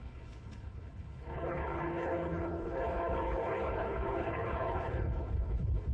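Horn of the approaching, still unseen Amtrak 92 passenger train: one long multi-tone blast starting about a second in and holding for about four seconds. Low rumbling thumps follow near the end.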